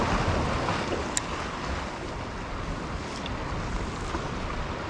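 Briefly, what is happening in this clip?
Sea water lapping against a fishing kayak's hull, with wind on the microphone.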